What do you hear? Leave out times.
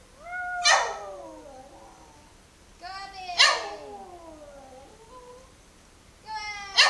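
Lhasa Apso howling ("singing").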